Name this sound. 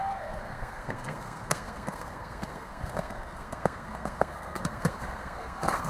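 horse hooves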